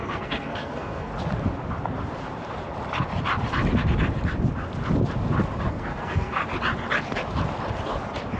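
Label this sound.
dog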